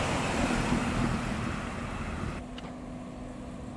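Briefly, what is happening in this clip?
Modern MINI cars driving slowly past one after another, engines running at low speed with tyre noise on tarmac.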